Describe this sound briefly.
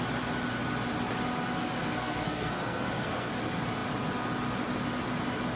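Several blue water-damage air movers, centrifugal floor-drying blowers, running steadily: an even rush of air with a constant motor hum, drying out floors after a flood.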